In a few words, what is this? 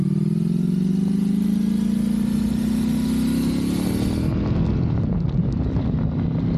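motorcycle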